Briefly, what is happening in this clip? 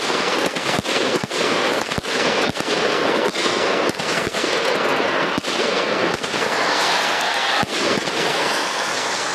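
Alpha Fireworks Toxic Strobe 36-shot firework cake firing: a rapid, irregular run of shots and bursts over a continuous crackling hiss, starting abruptly.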